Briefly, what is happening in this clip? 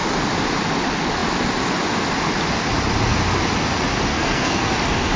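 Steady rush of flowing creek water, an even hiss that does not let up.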